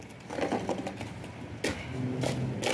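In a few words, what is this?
knocks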